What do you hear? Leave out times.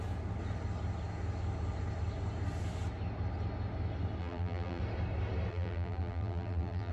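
Diesel-electric locomotive (Pakistan Railways HGMU-30) working under power as it pulls a passenger train away from the station: a steady low engine drone.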